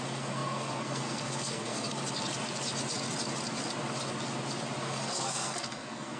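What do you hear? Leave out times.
Steady low mechanical hum of running shop equipment, with light metallic clicks and taps as an air-test adapter is threaded by hand into the ICP sensor port of a 6.0L Powerstroke's valve cover.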